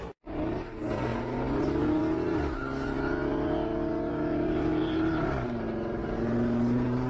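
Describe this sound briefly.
Car engine held at high revs with tyres squealing through a burnout, the pitch wavering up and down.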